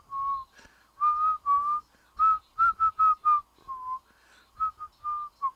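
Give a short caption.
A man whistling a tune in quick, short notes, phrase after phrase with brief pauses between.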